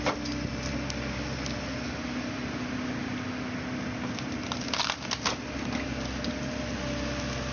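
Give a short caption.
Liebherr 900 excavator's diesel engine and hydraulics running steadily while its hydraulic tree-felling head grips and cuts through tree trunks. Wood cracks and splinters in sharp snaps.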